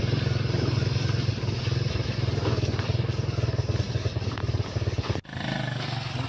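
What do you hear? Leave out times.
Motorcycle engine running with a steady low drone.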